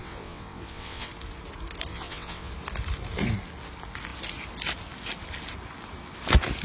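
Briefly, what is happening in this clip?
Footsteps and handling in dry undergrowth: scattered rustles, crackles and snaps of twigs and dead brush.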